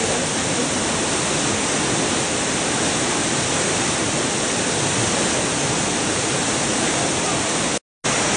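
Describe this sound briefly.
Waterfall pouring into a rock plunge pool: a steady, even rush of falling water.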